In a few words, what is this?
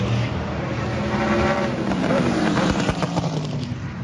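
race car engine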